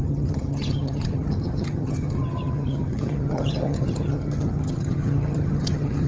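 Metal links of a prong training collar clicking and clinking in quick, irregular ticks as it is fastened around a dog's neck, over a low steady rumble.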